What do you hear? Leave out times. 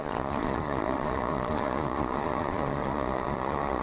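Wind buffeting an action camera's microphone and mountain-bike tyres rolling on asphalt: a loud, steady rush with heavy rumble and a faint tone that drifts up and down in pitch.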